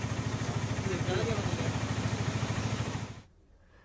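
A vehicle engine running steadily with a low even throb under a dense hiss, cutting off about three and a half seconds in.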